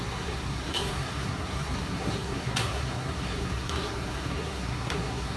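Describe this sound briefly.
Thick chili sambal sauce simmering in a steel wok, giving a few scattered sharp pops, over a steady low hum.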